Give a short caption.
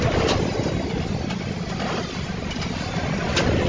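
Steady low rumble of a vehicle running nearby.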